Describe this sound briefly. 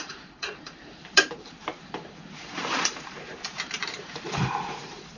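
Hand tools clinking and clicking against the metal parts of an oil burner assembly as its fasteners are worked loose: scattered sharp clicks.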